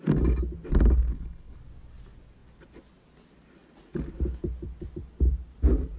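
Bumps and knocks on the painting setup. Two heavy, dull thumps come about half a second in, then a quick run of lighter knocks near the end as a long brush handle moves across the easel.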